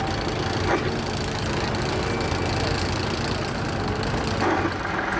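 Vintage Ford and Fordson tractor engines running steadily as the tractors drive slowly past, with a couple of brief louder sounds about half a second in and near the end.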